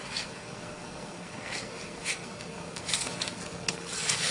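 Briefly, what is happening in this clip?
Paper rustling and crinkling faintly as a folded sheet is handled and creased.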